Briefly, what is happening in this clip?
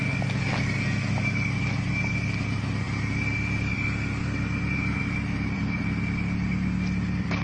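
Volkswagen Golf Mk2's supercharged 1.8 16V G60 engine running steadily, as at idle, with a steady high-pitched whine over the engine note.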